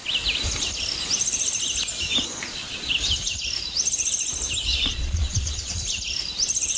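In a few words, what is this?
birds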